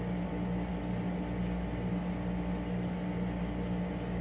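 A steady low machine hum with a few fixed tones that pulse slightly, and a few faint small ticks over it.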